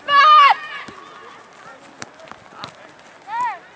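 High-pitched shouts from young football players: one long, wavering shout just after the start, then a few sharp knocks, and a shorter call near the end.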